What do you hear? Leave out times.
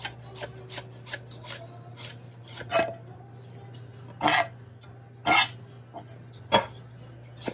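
Chef's knife slicing garlic cloves on a wooden cutting board: irregular taps of the blade against the board, a few of them louder knocks. A low steady hum sits underneath.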